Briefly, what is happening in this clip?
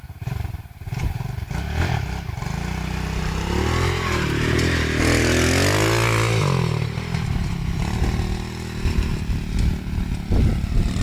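Sport quad ATV engine being ridden hard, its revs rising and falling.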